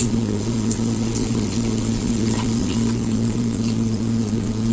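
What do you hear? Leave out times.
Apple juice pouring from a large plastic jug into a plastic blender cup, faint, over a steady low electrical hum.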